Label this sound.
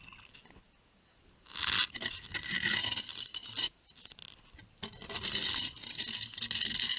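camera scraping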